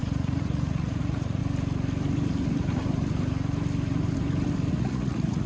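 Peke-peke long-tail boat motor on a wooden canoe running steadily with a fast, low, even putter; it cuts off near the end.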